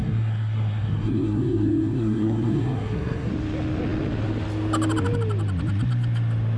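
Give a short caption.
Kawasaki Ninja 1000's inline-four engine heard from on board, pulling uphill. Its pitch climbs as the throttle opens and drops back as it is rolled off for the bends, again and again, over a steady rush of wind.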